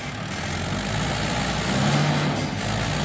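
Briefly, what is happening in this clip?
Mahindra 585 tractor's four-cylinder diesel engine working as its front dozer blade pushes soil, the engine note rising and falling with the load.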